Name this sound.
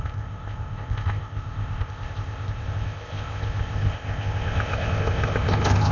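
tractor engine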